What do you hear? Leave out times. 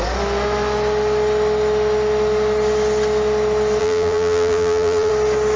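Diesel engine running with the hydraulic pump whining as the bucket truck's rear outriggers are raised.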